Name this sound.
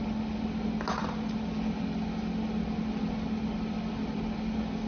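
machine hum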